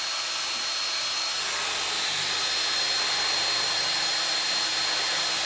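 Cordless drill driving a hex-head screw at an angle into wood, its motor whining steadily without a break.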